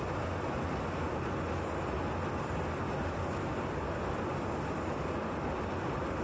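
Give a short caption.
Steady roar of airflow and engine drone heard from inside a KC-135 Stratotanker in flight during aerial refueling.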